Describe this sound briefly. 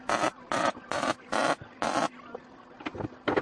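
Wire-feed welder laying about six short tack welds in quick succession, fixing expanded metal mesh to a steel frame.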